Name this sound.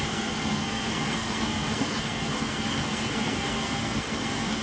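machine hum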